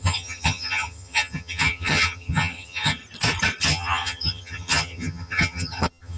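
A bullock cart clattering as a bull pulls it: irregular sharp clicks and knocks, several a second, from the wooden yoke and cart frame. Near the end it cuts off abruptly and gives way to a steady low rumble.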